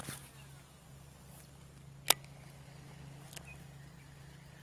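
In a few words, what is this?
fishing reel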